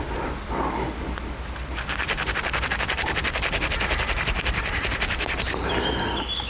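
Palms rubbing quickly back and forth, rolling a piece of tinder fungus (the trama layer of a tinder mushroom) between the hands to fluff up its fibres: a faint, fast, even run of rubbing strokes that starts about one and a half seconds in and stops about a second before the end.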